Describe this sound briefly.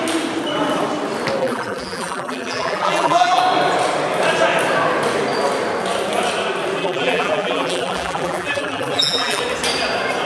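Table tennis balls clicking off bats and tables in quick, irregular rallies at several tables at once, with echo in a sports hall and voices talking in the background.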